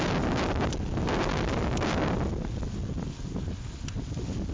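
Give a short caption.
Wind buffeting the microphone of a camera on a moving mountain bike.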